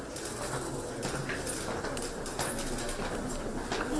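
Busy commotion of a group of people walking together through a corridor: footsteps and shuffling with many short sharp clicks and knocks.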